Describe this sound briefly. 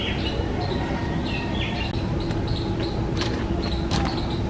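Small birds chirping repeatedly in the background.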